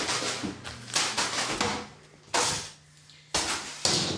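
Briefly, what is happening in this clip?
Broom and mop being worked around a kitchen.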